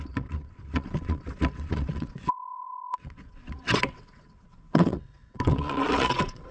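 A hand scraper rasping in quick strokes across a panel, cut off by a steady, high censor bleep about half a second long, roughly two and a half seconds in. Afterwards come a few short scraping and knocking noises as the panel is handled.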